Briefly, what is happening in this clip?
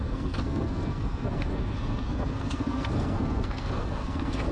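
Kawasaki KLR 650's single-cylinder engine running steadily on the trail, heard with heavy wind rumble on the microphone and a few scattered knocks.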